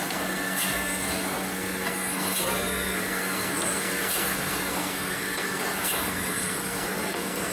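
Polymer pencil extrusion line running with a steady hum, and a sharp click about every second and three-quarters, five times, as the cutter chops the extruded pencil rod into lengths.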